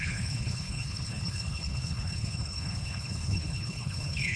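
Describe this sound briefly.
Outdoor ambience of a steady low rumble and a faint steady high whine.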